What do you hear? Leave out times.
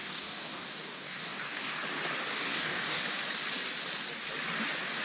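Small waves breaking and washing up a sandy beach.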